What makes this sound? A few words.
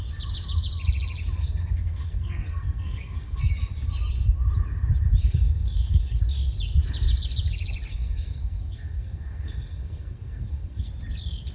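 bird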